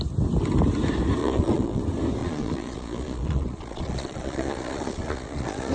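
Wind rushing over a phone microphone as it moves fast down a ski slope, with a low rumbling scrape of a board or skis sliding over packed snow and a few small knocks.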